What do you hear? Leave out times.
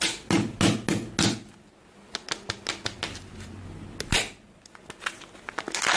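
Kinder Joy plastic eggs being opened by hand: the wrapping seal tearing, sharp clicks of the plastic halves, and the foil lids peeling off and crinkling. The sound comes in scattered bursts.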